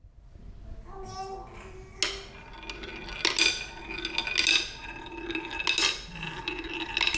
Gesundheitszentrum Bergmannstr. - kugelbahn @ kinder doctor
19.01.2009 11:15
klang einer kugelbahn beim kinderarzt
sound of a ball path toy at the children doctor's practice
Berlin, Deutschland, 19 January 2009, 11:15